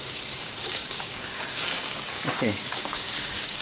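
Steady, faint hiss of water running and splashing in a backyard aquaponics system of fish tank and gravel grow beds, with the water pump just switched back on.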